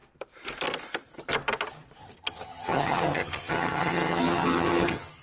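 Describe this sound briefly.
PEX tubing being pressed by hand into the aluminium-lined grooves of radiant subfloor panels, with scattered clicks and rustles.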